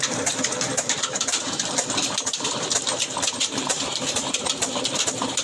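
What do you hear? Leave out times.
Old black 22 hp horizontal diesel engine with a big flywheel running steadily at about 300 rpm, a rapid, even mechanical clatter as it belt-drives a tube-well pump.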